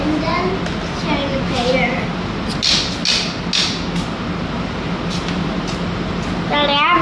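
A young child talking in short bursts, at the start and again near the end, over a steady low hum. Three short, sharp hissy clicks come just past the middle.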